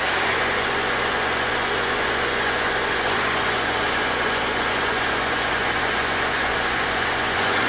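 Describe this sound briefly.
Tier 4 diesel engine of a 4-inch gravel pump unit running at raised speed with the belt-driven pump clutched in, a quiet, steady note whose pitch shifts a few times.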